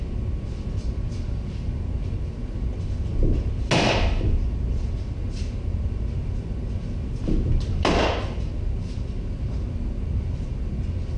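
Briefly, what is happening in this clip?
Rattan sword striking a pell post.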